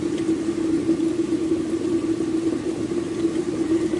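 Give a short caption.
Tough Mama NTMJK18-G 1.8 L glass electric kettle heating water to a boil: a steady, loud noise of churning, bubbling water.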